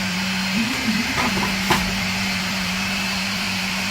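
Steady low hum and hiss of room tone, with one light click about two seconds in as the glass display panel is handled.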